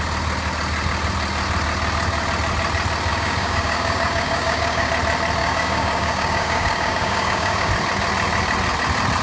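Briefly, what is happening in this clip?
A 2011 Kenworth T370's PACCAR PX-6 inline-six diesel idling steadily.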